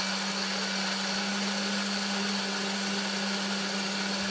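Countertop electric blender running at a steady speed with a constant motor hum, grinding chillies, shallots, garlic and candlenuts with a little water into a wet spice paste. It switches off near the end and winds down.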